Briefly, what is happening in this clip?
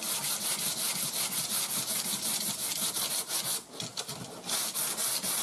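80-grit sandpaper on a hand sanding block rubbing back and forth over high-build primer surfacer on a car body panel, in quick even strokes. This is the first cut of block sanding the primer flat.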